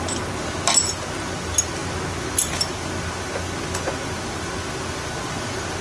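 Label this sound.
metal parts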